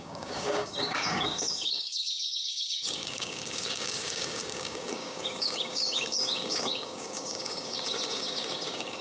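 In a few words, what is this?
bird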